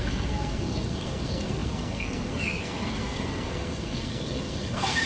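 Steady trickling, flowing water with a few faint, short, high chirps over it. About five seconds in comes a short sharp sound, followed by a brief held high tone.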